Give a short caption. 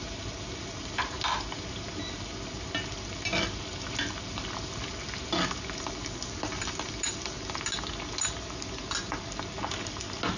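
Oil sizzling in a small cast-iron skillet as butter and garlic cloves fry.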